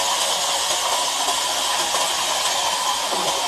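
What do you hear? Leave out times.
Vertical band sawmill blade cutting lengthwise through a thick timber plank as it is fed through by hand: a steady, high hiss that does not pause.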